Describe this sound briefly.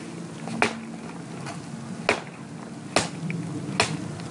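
Wood being chopped by hand.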